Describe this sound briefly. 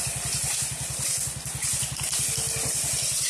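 Engine-driven power sprayer pump running with a rapid, even pulse, under the hiss of a high-pressure water jet from a spray gun.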